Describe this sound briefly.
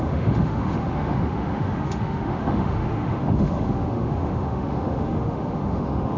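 Steady road and tyre noise with engine hum from a car cruising at highway speed, heard from inside the cabin as an even low rumble.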